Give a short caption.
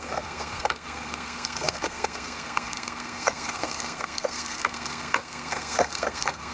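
ABS plastic robot chassis plates clicking and knocking as they are worked together and snapped into place notch by notch. Irregular sharp clicks.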